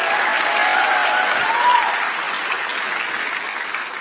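Studio audience applauding after a punchline, the applause dying away over the last couple of seconds.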